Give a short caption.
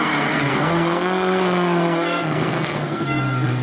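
Rally car engines revving hard, the pitch climbing and dropping again and again through gear changes as the cars drive past.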